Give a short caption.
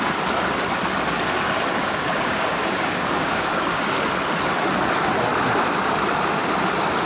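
Creek water rushing over rocks: a steady, even rush.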